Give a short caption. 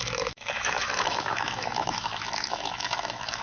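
Blended grape pulp pressed by hand through a plastic mesh strainer, a wet crackling noise.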